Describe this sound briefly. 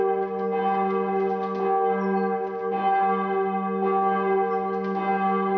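Bell III of the Wiesenkirche in Soest, a church bell cast in 2002, swinging and ringing on its own.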